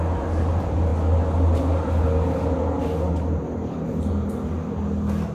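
Steady low rumble of background noise, with a few faint clicks scattered through it.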